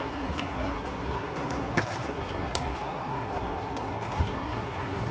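Eating by hand from steel plates: a few scattered small clicks and smacks from fingers on the plates and chewing, the sharpest about two seconds in, over a steady background hiss.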